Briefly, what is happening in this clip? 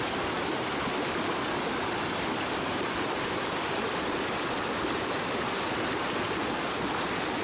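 Mountain stream pouring down a rocky cascade: a steady, unbroken rush of falling water.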